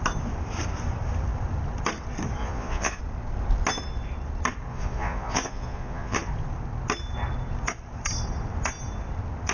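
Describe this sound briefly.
Cold Steel Latin machete chopping a wooden branch into firewood.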